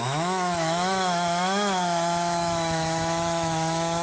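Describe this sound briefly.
Husqvarna 365 two-stroke chainsaw running at high revs while cutting into an old sapodilla stump. The engine note sags under load and picks up again several times.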